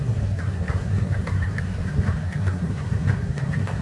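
Airflow rushing past a glider's cockpit at about 120 km/h, a loud steady low rumble. From about half a second in, a fast run of light ticks, roughly five a second, sounds over it.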